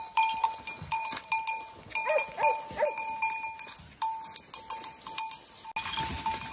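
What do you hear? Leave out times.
A livestock bell clanking over and over at one pitch, irregularly, as the animal moves.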